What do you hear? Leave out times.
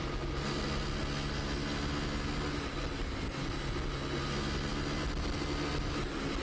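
Scooter engine running on the move, with wind and road noise.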